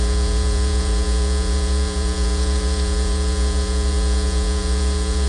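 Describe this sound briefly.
Steady electrical mains hum with its stack of harmonics, coming through the broadcast's sound system while no one is at the microphone.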